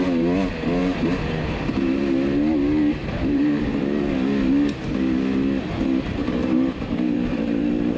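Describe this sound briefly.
Enduro dirt bike engine, heard from the bike being ridden, its revs rising and falling constantly as the throttle is worked along a forest trail, with occasional knocks from the bike over the ground.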